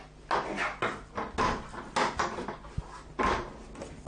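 Irregular knocks and clunks, about half a dozen, of the phaco machine's plastic housing and locking catch being handled as the catch is pulled and turned to release the top section from the base.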